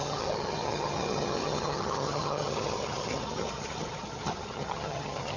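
Model garden railway tram loco with a Swift Sixteen electric motor running slowly past, a steady motor and gear whine with a few light clicks from the wheels of it and its empty goods wagons on the track.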